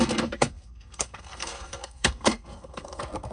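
Hard plastic clicks and knocks from a toy Mack hauler playset being handled, with a handful of sharp clicks spread irregularly among lighter rattling.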